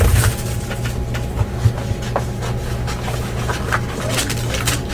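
Trading cards pulled from a foil pack wrapper and shuffled in the hands: a louder crinkle and rustle at the start, then light scattered clicks and slides of card stock, over a steady low electrical hum.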